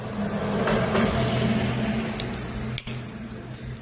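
A steady low engine hum with a swell of noise that rises and then fades, like a motor vehicle going by, with two short sharp clicks near the end.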